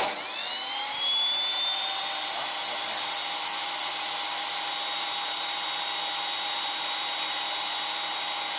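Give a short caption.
Large 355 mm abrasive metal cut-off saw switched on.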